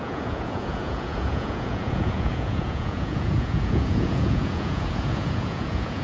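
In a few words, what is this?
ocean waves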